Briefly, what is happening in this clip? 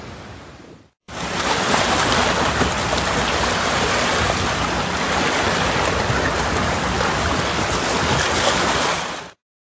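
Storm surf: waves breaking and surging over rocks and shore, with wind on the microphone.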